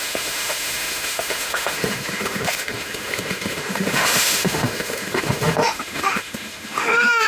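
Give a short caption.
Scattered knocks and a brief splash of water as wet slabs of pork are handled and lifted from basins.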